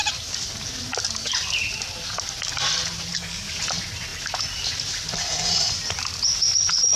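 Animal calls: scattered short chirps and clicks, then a high, thin squeal lasting about a second near the end.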